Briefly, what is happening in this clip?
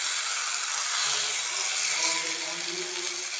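Eggs and onion-tomato masala sizzling steadily in a nonstick kadai while a wooden spatula stirs and breaks up the eggs.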